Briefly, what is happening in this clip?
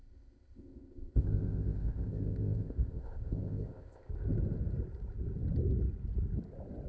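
Muffled water sloshing and rumbling against a camera held at and below the sea surface while snorkeling.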